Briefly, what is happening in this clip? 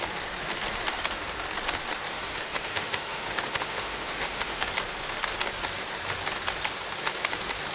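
HO scale model trains running on Kato Unitrack across a steel truss bridge: a steady rolling hiss with a rapid run of fine wheel clicks over the rail joints.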